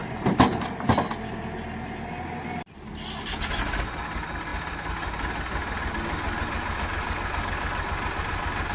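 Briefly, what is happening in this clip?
Diesel engines of a JCB 3DX backhoe loader and an Eicher tractor running.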